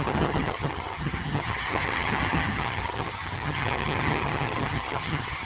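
Wind gusting on the microphone with an uneven low rumble, over the steady hiss and wash of small waves on choppy lake water.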